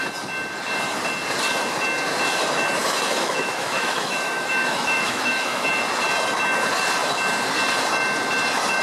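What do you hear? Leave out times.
Double-stack intermodal container freight train rolling past: a steady rumble and rush of steel wheels on rail with clicks over the rail joints, under a thin steady high-pitched whine.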